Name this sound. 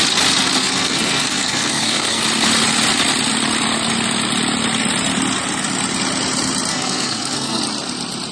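aircraft engine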